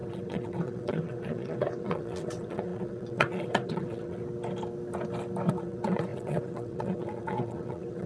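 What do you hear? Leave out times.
A chopstick tapping and clicking against glass canning jars of beans as it is worked down to release trapped air bubbles.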